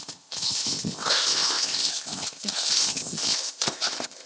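Seawater sloshing and trickling as a Ponar grab sampler is hauled up out of a hole in the sea ice, with a few light knocks from the metal grab and its line.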